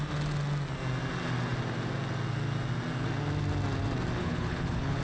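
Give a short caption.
RC Logger Eye One Xtreme quadcopter's electric motors and propellers buzzing in flight, heard from on board: a steady hum that wavers in pitch with throttle.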